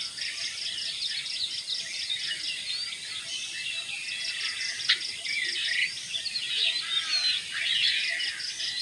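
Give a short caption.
Dawn chorus: many birds chirping and calling at once, high-pitched, with quick repeated trill notes coming back several times.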